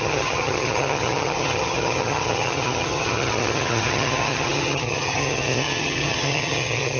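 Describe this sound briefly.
Dirt late model race car's V8 engine heard from inside the car, running hard at high revs with wind and tyre noise.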